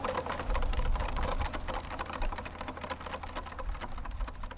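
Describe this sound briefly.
Ford TW-35 tractor's diesel engine running under load while a New Holland 195 box manure spreader's beaters fling manure, a fast, steady clatter of clicks over the engine. The sound fades gradually as the rig pulls away.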